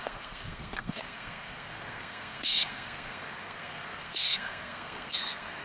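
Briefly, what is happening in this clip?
Air pump of a toy air-pressure rocket launcher being worked, pressurising the launcher: three short hisses of air.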